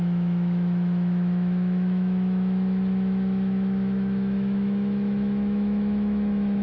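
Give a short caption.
Dodge Ram's turbocharged Cummins diesel engine at full throttle under load during a truck pull. Its pitch climbs slowly and steadily as the engine gains rpm down the track.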